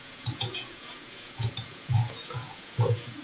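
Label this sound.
computer mouse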